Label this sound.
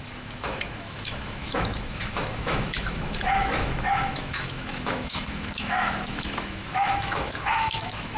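cat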